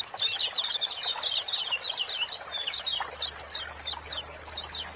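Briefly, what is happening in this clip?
Kecial kuning white-eyes giving busy, rapid 'ciak-ciak' chirps.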